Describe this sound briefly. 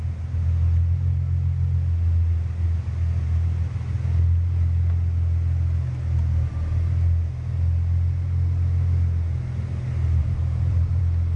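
A 1992 Volkswagen Corrado SLC's VR6 engine idles steadily through a TT stainless steel cat-back exhaust, giving a deep, even exhaust drone.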